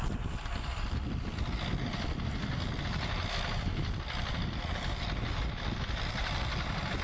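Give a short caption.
New Holland T4060 crawler tractor's diesel engine running steadily under load while it pulls a spring-tine vibro cultivator through the soil, with wind noise on the microphone.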